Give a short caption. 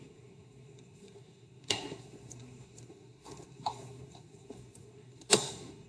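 Cutlery clinking and scraping on a plate during a meal: scattered light taps.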